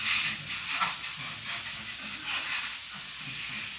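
Audience laughing: an irregular murmur of many voices.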